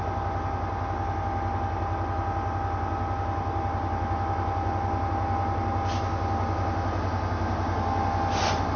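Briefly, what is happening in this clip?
Class 67 diesel-electric locomotive 67021, with its two-stroke V12, running with a steady low drone.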